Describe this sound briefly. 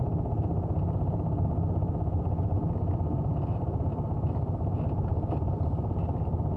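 Car driving at a steady speed, heard from inside the cabin: a low, even mix of engine and tyre noise.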